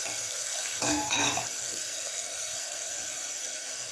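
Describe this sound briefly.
Masala frying in a pressure cooker on a gas stove, a steady sizzle.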